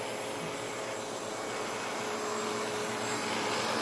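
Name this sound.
vacuum cleaner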